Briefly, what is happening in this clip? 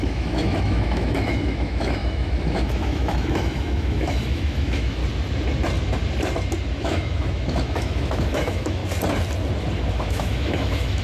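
Morristown & Erie diesel locomotive No. 23 and its passenger coaches rolling past close by.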